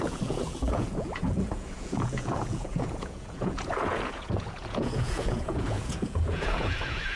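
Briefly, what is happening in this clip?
Irregular knocks, clunks and thumps aboard a small fishing boat over a low background rumble.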